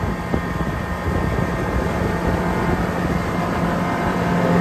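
A 70-horsepower outboard motor running steadily at speed with the skiff on the plane, a constant engine drone over the rush of water and spray. It grows a little louder near the end.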